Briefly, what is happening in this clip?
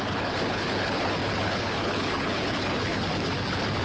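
A Sanger boat's inboard engine running loud and steady while the boat cruises.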